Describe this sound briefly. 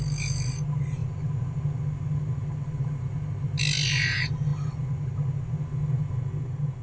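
Bench-mounted drum sander's motor running steadily with a low hum while a silicone toe splint is trimmed on the sanding drum. A few short high-pitched squeaks come and go over it.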